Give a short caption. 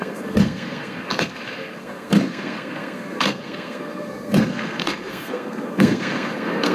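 Aerial fireworks shells bursting.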